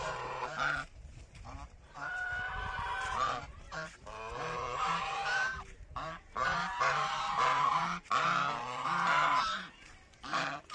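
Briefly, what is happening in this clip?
Domestic geese honking over and over in runs of loud calls, several birds overlapping, with short pauses between the runs.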